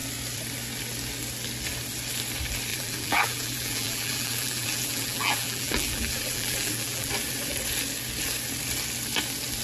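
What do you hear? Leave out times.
Mixed vegetables and shredded chicken sizzling steadily in a frying pan. A metal spoon stirs them, clicking and scraping against the pan.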